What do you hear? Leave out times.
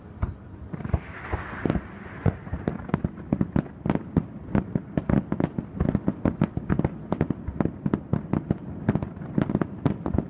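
A fireworks display.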